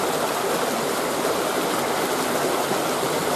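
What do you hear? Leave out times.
A swollen creek rushing over rocks: a steady, unbroken wash of running water.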